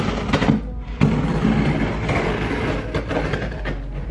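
A cardboard shipping box being cut open with a small blade: two sharp knocks as the blade goes in about half a second in, then a scratchy slicing through the packing tape and cardboard.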